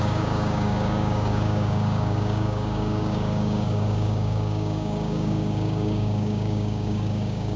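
Lawnboy 10310 push mower's four-stroke Tecumseh LV195EA engine running at a steady speed while mowing.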